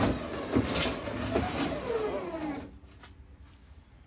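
Electric winch motor running, hauling the mower up the loading ramps, with a few knocks and a whine that falls in pitch before the winch cuts off suddenly about three seconds in.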